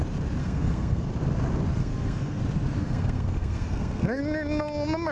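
Harley-Davidson V-twin motorcycle engine running at road speed, with heavy wind noise on the helmet microphone. About four seconds in, a drawn-out, wavering voice rises over it.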